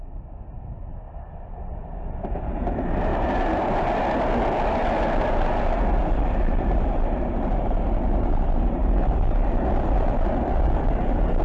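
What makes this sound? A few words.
freight train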